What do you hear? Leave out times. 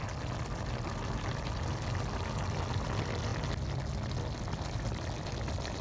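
Chicken liver igado simmering in a wok: a steady soft bubbling of the sauce with fine ticks.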